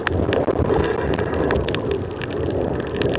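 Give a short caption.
Underwater sound heard through a camera moved over a coral reef: a steady rush of water against the camera housing with a dense crackle of small clicks.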